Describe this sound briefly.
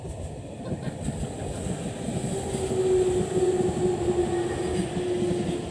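JR East E721 series electric multiple unit passing close by.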